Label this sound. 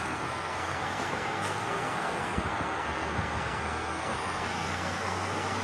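machine hum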